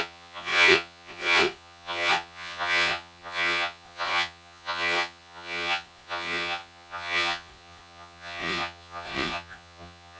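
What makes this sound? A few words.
knife scraping wood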